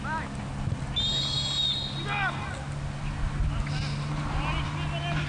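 Referee's whistle blown once, a single high blast of under a second about a second in, with players' shouts around it.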